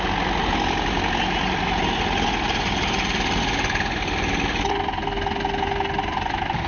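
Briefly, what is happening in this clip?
Mahindra Yuvo 415 DI tractor's four-cylinder diesel engine running steadily.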